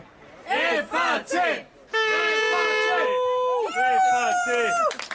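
Young voices shouting a team cheer in unison: a quick run of short shouted syllables, then two long drawn-out calls, the second one higher.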